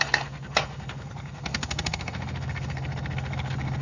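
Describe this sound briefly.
Homemade hydraulic post-driving hammer pounding a steel fence post with rapid, even blows, over a D15 single-cylinder diesel engine running.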